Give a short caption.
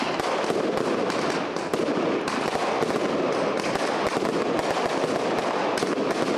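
Cake fireworks firing.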